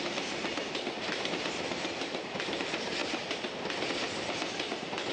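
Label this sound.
freight train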